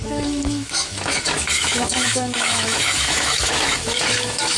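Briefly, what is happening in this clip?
Rice frying in hot oil in a pan, a steady sizzle, stirred with frequent clicks and scrapes of the utensil against the pan.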